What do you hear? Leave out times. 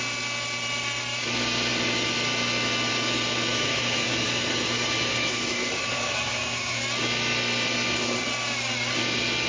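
Belt grinder running, its motor giving a steady hum, with repeated stretches of hissing grind as the blade of a vintage chef's knife is pressed to the belt.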